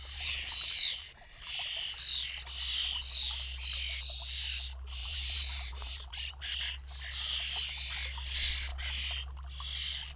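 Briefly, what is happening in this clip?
A flock of European starlings, fledglings among them, calling without pause in many overlapping high, raspy notes.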